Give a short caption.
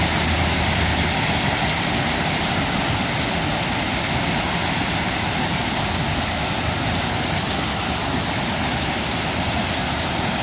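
Water falling in sheets down a stone cascade-fountain wall, a steady splashing hiss.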